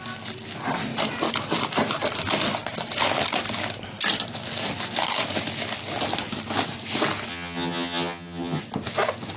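Cardboard parcel being cut and torn open with a utility knife: rustling and tearing of cardboard and packing tape, with many irregular short sharp cracks.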